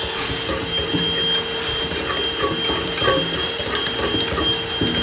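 Metal wire whisk stirring round a glass mixing bowl: quick, repeated scraping and clicking of the wires against the glass, over a steady hum. The sound cuts out briefly near the end.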